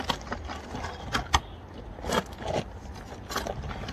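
Irregular sharp metallic clicks and clanks, about eight in all, as tools and parts are handled on a stripped car front subframe.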